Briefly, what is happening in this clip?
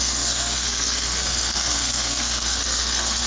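Onion-and-spice curry masala with potato slices sizzling steadily in a frying pan, with a few sharp knocks against the pan.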